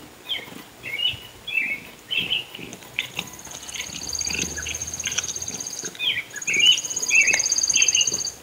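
Small birds chirping in short repeated phrases, with a high, fast trill that runs for a couple of seconds twice, over scattered soft clicks.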